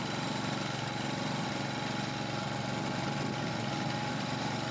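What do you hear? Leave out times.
Small feed mixer's Kohler 25 hp gasoline engine running steadily under load while the tub tumbles hay.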